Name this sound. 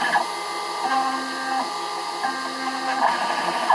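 stepper motor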